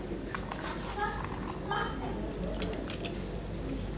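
Steady background hum with a thin high whine, and a few short, faint pitched calls, about a second and two seconds in.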